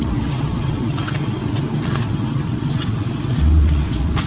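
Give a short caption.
Outdoor ambience of steady, high-pitched insect buzzing.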